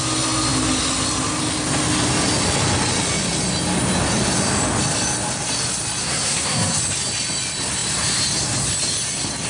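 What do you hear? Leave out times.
Nathan K5LLA five-chime horn on Norfolk Southern EMD SD60I diesel locomotives sounding for a grade crossing.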